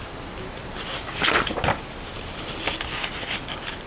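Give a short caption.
Pages of a paper instruction booklet being turned and handled.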